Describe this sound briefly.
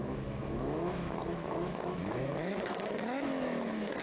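Cars launching hard in a drag race: a Nissan 200SX with a swapped, big-single-turbo RB25DET straight-six, and a Mercedes C63 AMG estate, accelerate flat out, rising in pitch through several upshifts before fading away down the strip.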